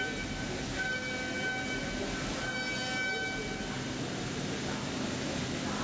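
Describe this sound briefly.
Ceramic end mill high-speed milling an Inconel turbine blade on a Starrag LX 251 machining centre.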